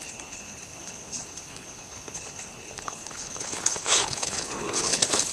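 Insects singing steadily in a high, thin drone. From about three and a half seconds in, faint rustling and small clicks of something handled close by come in.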